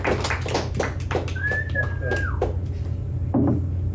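Scattered audience claps dying away over the first second and a half, then a short high whistle lasting about a second that rises slightly, holds and drops, and a single sharp click near the end, all over a steady low hum.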